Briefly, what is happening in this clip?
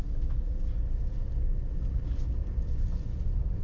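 Ram ProMaster van driving, heard from inside the cab: a steady low rumble of engine and road noise.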